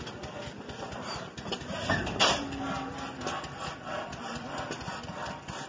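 Old stationary engine running steadily, with a rapid irregular knocking, and one louder short burst about two and a half seconds in.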